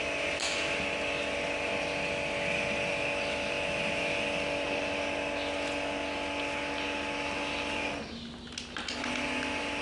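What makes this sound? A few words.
power tool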